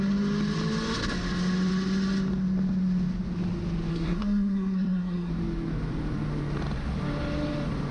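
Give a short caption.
McLaren 600LT Spyder's twin-turbo V8 driven hard on track, heard from inside the cabin.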